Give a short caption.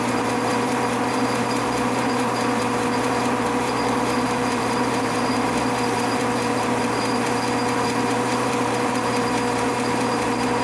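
Metal lathe running with a steady hum from its motor and gearing while a ground radius form tool cuts a rounded edge on a spinning aluminum cap blank.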